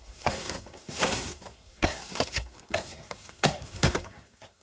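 Irregular sharp knocks, cracks and scraping of rotted wooden boards being pried and pulled apart on an old wooden chicken coop being demolished.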